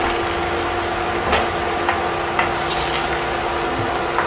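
Scrambled eggs sizzling in oil in a frying pan while a wooden spatula stirs them, with a few sharp taps of the spatula against the pan over a steady hum.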